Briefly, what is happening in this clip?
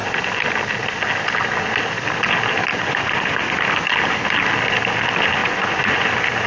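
Model railway train running along the track, its wheels clicking irregularly over rail joints and pointwork above a low, steady motor hum, picked up by a camera riding on the train.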